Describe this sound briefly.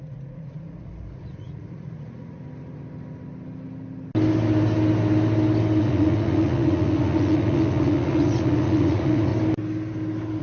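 Fiat 160-90 Turbo DT tractor's six-cylinder turbo diesel running steadily while pulling a plough, its engine note holding one pitch.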